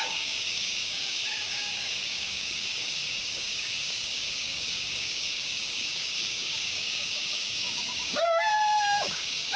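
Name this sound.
animal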